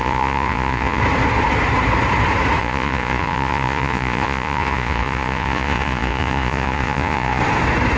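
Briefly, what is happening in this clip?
A JR West 207 series electric train running through a tunnel, heard from inside the driver's cab: a steady rumble of wheels and running gear.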